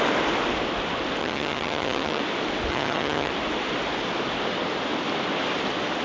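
Shallow, rocky river rushing steadily over stones.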